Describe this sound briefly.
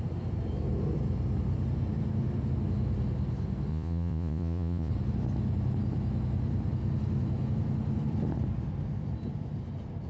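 Caterpillar C13 inline-six diesel of a NABI 40-foot transit bus heard from the rear seats inside the bus, pulling under steady load.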